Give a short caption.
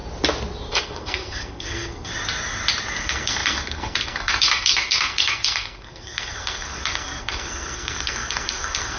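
Red aerosol spray paint can with a snap-on Krylon Snap and Spray trigger handle, hissing in several bursts. Between the bursts come runs of rapid rattling clicks.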